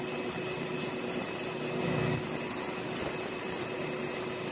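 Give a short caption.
Electric power sander running with a steady motor whine while a deer bone knife handle and its padauk spacer are pressed against the abrasive.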